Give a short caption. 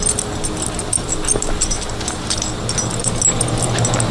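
Light metallic jingling.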